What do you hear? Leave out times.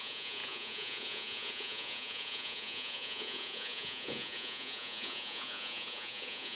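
Bathroom tap running steadily into a sink while water is worked into a bearded face to soften the stubble before shaving.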